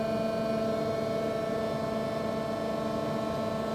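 Variable-speed hydraulic pump unit running with a steady hum of several held tones, working against a load pressure that is being raised toward 30 bar.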